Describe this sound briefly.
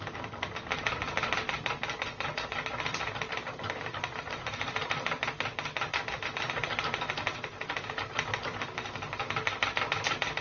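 Wooden flyer spinning wheel running as wool is spun: a steady fast whirring and rattling of the turning wheel and flyer. It starts abruptly as the wheel is set going.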